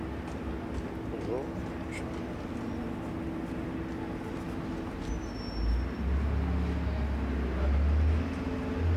arrêt Moutonnerie rêve du loup - arrêt Moutonnerie
Tram arriving and departures, voices at the Tram Station Moutonnerie rêve du loup
wednesday april the 22th
Zoom H4 with AT8022
22 April 2015, 16:18